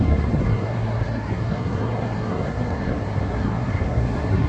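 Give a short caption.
Siemens Desiro City Class 717 electric multiple unit heard from inside the carriage while accelerating from about 20 to 50 mph. The traction motors whine in several tones that keep rising in pitch over a steady rumble of wheels on rail.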